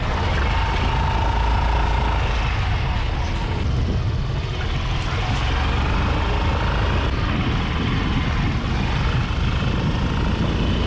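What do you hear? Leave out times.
Yamaha Grand Filano scooter being ridden: engine and road noise under a steady rush of wind over the microphone.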